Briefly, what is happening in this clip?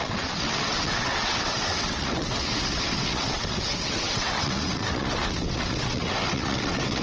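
Steady rush of wind on the microphone of a camera moving fast downhill, mixed with the hiss of sliding over snow.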